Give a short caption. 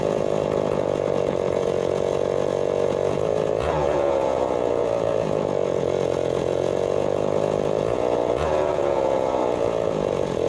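1961 West Bend 820 Power Bee single-cylinder two-stroke go-kart engine running loud and being revved up and down by hand at the throttle, its pitch repeatedly rising and falling.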